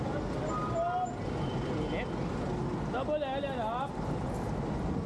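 Busy street-market ambience: people's voices talking in short snatches, about half a second in and again past the middle, over a steady rumble of road traffic.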